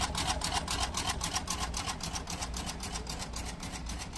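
A 60-station axial component insertion machine running, its insertion head clattering in a rapid, even rhythm over a low steady hum.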